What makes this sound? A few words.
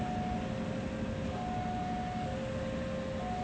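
crossing alarm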